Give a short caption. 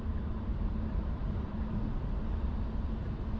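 Road and tyre noise heard inside a Tesla's cabin as it drives on a slushy, snow-covered highway.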